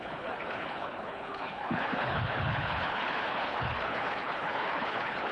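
Large banquet audience applauding and laughing, the applause swelling about one and a half seconds in and holding steady.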